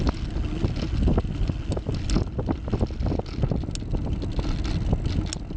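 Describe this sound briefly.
Wind buffeting the microphone of a bicycle-mounted camera while riding, with the rumble of tyres on a concrete path and frequent small knocks and rattles from bumps.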